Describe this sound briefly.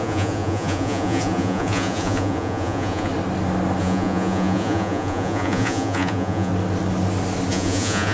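Steady low hum and rumble inside a 2005 Doppelmayr eight-seat gondola cabin travelling along the rope.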